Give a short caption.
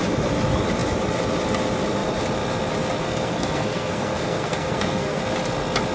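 Window air conditioner running: a steady whirring noise with a faint steady hum.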